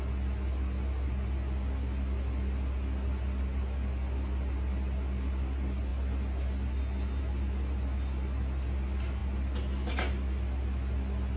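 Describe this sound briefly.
A small motor humming steadily at a low pitch.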